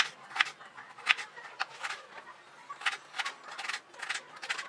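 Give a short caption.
Kitchen knife dicing peeled potatoes on a wooden cutting board.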